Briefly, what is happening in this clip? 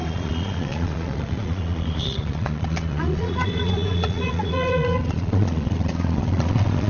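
Busy crowd and traffic noise: a steady low rumble under background chatter.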